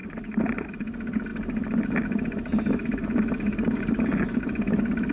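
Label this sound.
bicycle ride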